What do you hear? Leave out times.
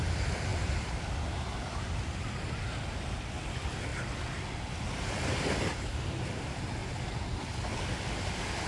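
Surf breaking and washing up on a sandy beach, the wash swelling and falling back several times, with wind rumbling on the microphone.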